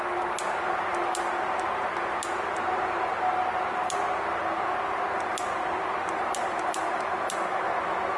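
Steady outdoor hiss with a faint hum, broken by about eight sharp, irregularly spaced clicks.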